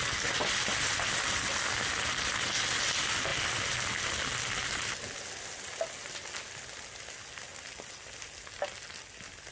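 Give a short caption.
Burning Oster toaster giving a steady loud hiss with scattered sharp crackles.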